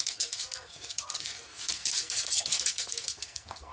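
A cat's claws scrabbling and scratching at the carpet strip under a door: a quick run of short, scratchy rasps and clicks, busiest around the middle.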